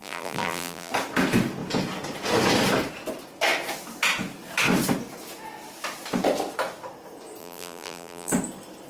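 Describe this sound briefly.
Irregular handling noises: scattered clicks, knocks and rustling as the mixer grinder's motor base and power cord are moved and plugged in. No motor is running.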